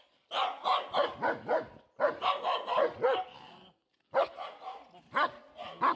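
A dog barking over and over in quick runs of barks, with a short break about three and a half seconds in.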